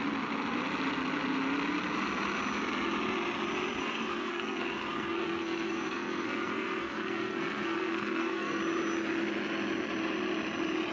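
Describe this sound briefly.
Axial Wraith RC rock crawler's onboard engine-sound unit playing a simulated engine, a steady drone mixed with the electric drivetrain's whine as the truck crawls.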